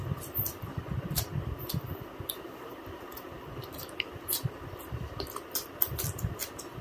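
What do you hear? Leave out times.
Close-up eating sounds: chewing and wet mouth clicks, with soft irregular knocks, over a steady low hum.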